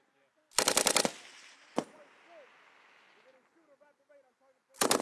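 M240B 7.62 mm machine gun firing short bursts at about ten rounds a second: a burst of about five rounds about half a second in, a single sharp crack a second later, and another burst starting near the end.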